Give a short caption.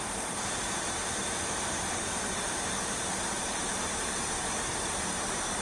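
A Class 165 diesel multiple unit runs slowly into the platform, its engines giving a steady rumble with high, steady whining tones.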